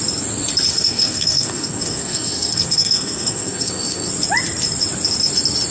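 A steady high buzzing and pulsing trill of tropical insects, like cicadas or crickets, with a few soft clicks. About four and a half seconds in there is one short rising chirp.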